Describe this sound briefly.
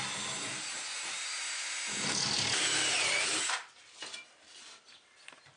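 Cordless drill boring through a wooden trim strip, running in two stretches.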